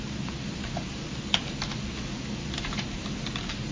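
Typing on a computer keyboard: scattered key clicks, with a quicker run of keystrokes about three seconds in, over a low steady hum.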